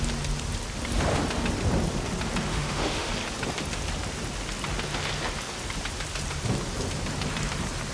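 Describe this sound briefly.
Heavy rain pouring steadily.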